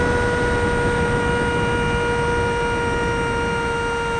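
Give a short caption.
A radio-controlled model plane's motor and propeller, heard from a camera fixed to its tail: a steady high whine.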